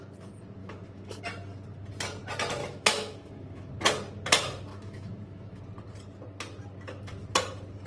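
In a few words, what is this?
hardware handling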